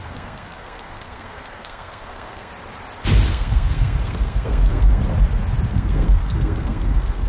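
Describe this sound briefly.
Heavy rain falling steadily, with two claps of thunder.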